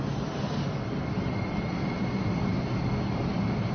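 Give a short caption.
A steady engine-like drone with a high whine that holds.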